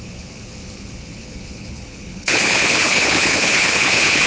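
Submachine gun firing on full automatic in one long continuous burst, starting suddenly about halfway through with the trigger held down. Before it, only a steady low background hum.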